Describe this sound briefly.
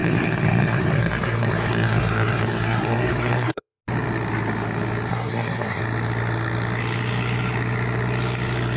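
Belarus 510 tractor's diesel engine running steadily while pulling a heavily overloaded sugarcane trolley.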